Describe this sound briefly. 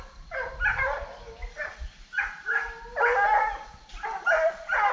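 A pack of hunting dogs baying and yelping in quick, overlapping calls while trailing a wild boar through cover.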